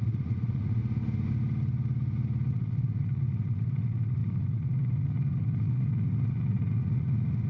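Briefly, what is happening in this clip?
Light aircraft's piston engine and propeller running steadily in cruise, heard from inside the cockpit as a loud, even drone.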